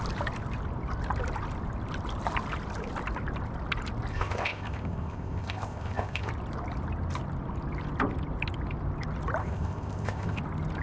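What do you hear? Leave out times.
Water lapping and small irregular splashes around a paddle board on a river, over a steady low rumble.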